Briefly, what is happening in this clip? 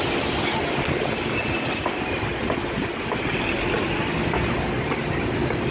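Road traffic on a city street.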